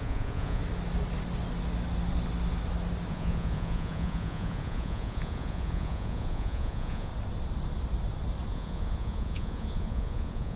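Steady outdoor ambience: insects buzzing high and even, a low engine hum that fades out about four and a half seconds in, and wind rumble on the microphone.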